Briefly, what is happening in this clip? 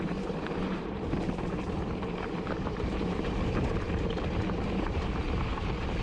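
Wind rushing over the microphone of a camera on a moving mountain bike, mixed with the crackle and rumble of tyres rolling over a rough dirt trail.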